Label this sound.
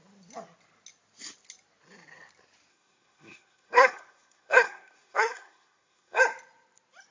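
dog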